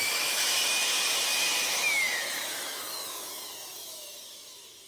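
Handheld electric air blower switched on, its motor whining up to speed at once and running steadily for about two seconds, then switched off and winding down with a falling whine that fades out. It is blowing air into a smoke detector's mesh to clear out dust.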